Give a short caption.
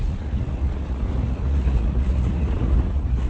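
Mountain bike riding down a wet dirt trail: wind buffeting the camera microphone with a steady low rumble, tyres rolling over mud, and scattered clicks and rattles from the bike over bumps.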